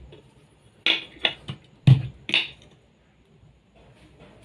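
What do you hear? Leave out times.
A run of about eight sharp clicks and clinks as small metal tools are handled and set down on a tiled floor.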